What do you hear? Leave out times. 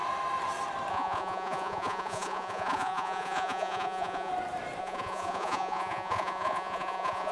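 Several indistinct voices calling and shouting at once, echoing in a large hall, with a few faint thuds.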